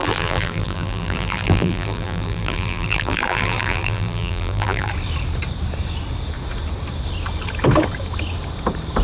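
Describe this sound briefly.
Fishing kayak on a river: steady wind and water noise with a few sharp knocks and clicks of gear and paddle against the kayak hull.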